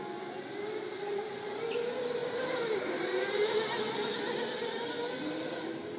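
Racing go-karts' motors whining, rising and falling in pitch as the karts speed up and slow through the corners, growing louder about three and a half seconds in as a kart passes close.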